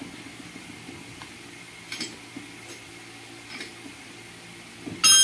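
Light metallic clinks as the metal parts of a tractor starter motor are handled and fitted during reassembly, followed about five seconds in by one loud, ringing metallic clang.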